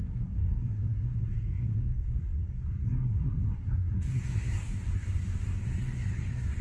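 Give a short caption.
A motor yacht's engine running at low speed as the boat manoeuvres, a steady low rumble.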